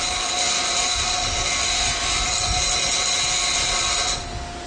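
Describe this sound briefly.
A hiss of escaping compressed air from the stopped Kiha 800 diesel railcar, such as air brakes venting.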